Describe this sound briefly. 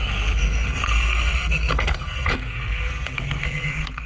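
Traxxas Stampede 2WD RC monster truck driving on pavement, heard from a camera riding on the truck: a loud, steady rumble of wind and tyres with many rattling clicks from the chassis and camera mount.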